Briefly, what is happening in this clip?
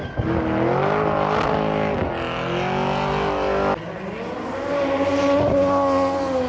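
Burnout cars' engines revving hard, the pitch swooping up and down, with tyres spinning and squealing. Several short clips follow one another with abrupt cuts.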